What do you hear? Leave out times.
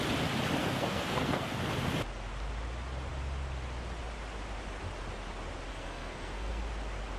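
Range Rover Sport SUV engine running with wind noise on the microphone.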